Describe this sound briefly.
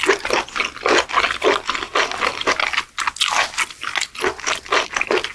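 Close-miked chewing of raw flatfish sashimi: a fast, uneven run of wet, crunchy clicks and smacks from the mouth that goes on without pause.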